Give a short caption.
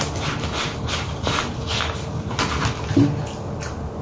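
A plastic vitamin C tablet bottle being handled and opened: a string of light, irregular clicks and rattles as the cap is worked.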